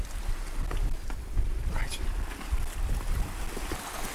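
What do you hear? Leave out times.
Sea waves surging and washing through a rocky gully, swelling in two long washes.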